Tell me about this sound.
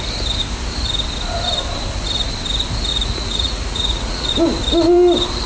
evening sounds with coyote howl and yep mixed with owls and their calls ... beautiful summer evening night sounds